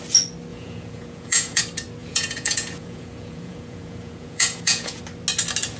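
Sharp metallic clicks and clinks from a torque wrench and its socket on the main-cap stud nuts of a Ford 4.6 V8 block, as the nuts are torqued one after another. The clicks come in five short groups a second or so apart.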